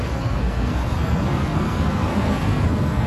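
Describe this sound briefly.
Buses and road traffic going by: a continuous low engine rumble that swells and fades several times as vehicles pass.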